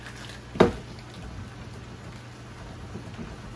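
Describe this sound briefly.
Block of pepper jack cheese being grated on a metal box grater.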